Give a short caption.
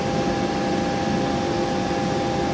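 Steady machine hum with two steady tones from a 1000 kW induction billet-heating furnace line running.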